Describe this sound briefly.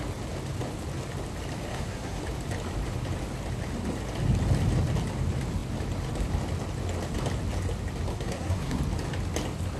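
Steady rain falling.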